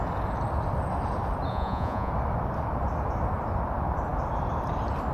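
Steady rushing outdoor background noise with a few faint bird chirps high above it.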